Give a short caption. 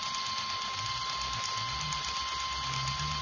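Small motor of a miniature tractor driving a homemade miniature chaff cutter through a belt and pulley, giving a steady high-pitched whine while hand-fed green grass stalks are chopped.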